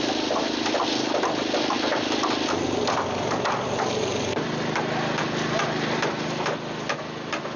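Repeated hammer blows on a timber roof frame, irregular and overlapping at first, then settling into about two strikes a second. A machine engine runs steadily underneath, its note dropping about halfway through.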